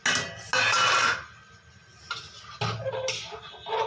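Metal ladle clattering and scraping in a steel kadhai: two loud clatters with metallic ring about a quarter and three quarters of a second in. Lighter clinks and knocks of steel kitchenware follow in the second half.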